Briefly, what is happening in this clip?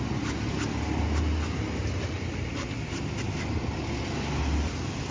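Steady rumble of engines and road traffic.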